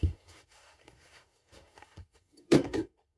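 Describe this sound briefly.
Hands kneading a shaggy msemen dough of flour and fine semolina in a plastic bowl: irregular squishing and scraping, with two louder knocks.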